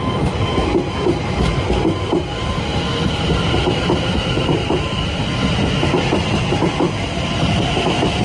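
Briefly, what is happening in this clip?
A Greater Anglia Class 720 electric multiple unit pulls out of the platform and runs past.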